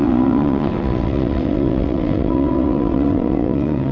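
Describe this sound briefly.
Dirt bike engine running, its pitch rising and falling as the throttle is opened and closed.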